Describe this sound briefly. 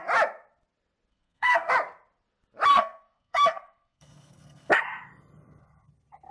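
Small dogs barking.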